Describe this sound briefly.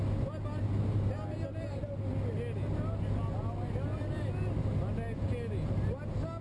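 Steady drone of a jump plane's engine and propeller heard inside the cabin, with a constant low hum, and voices talking over it.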